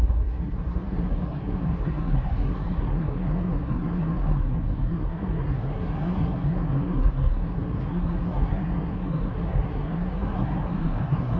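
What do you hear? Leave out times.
Steady road noise of a car driving, heard from inside the cabin: low engine and tyre rumble with tyre hiss above it.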